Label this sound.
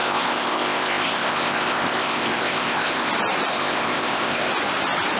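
river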